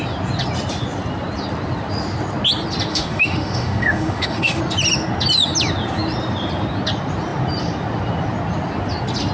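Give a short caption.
Asian glossy starlings giving short, sharp, high chirps in scattered clusters, over a steady low background noise.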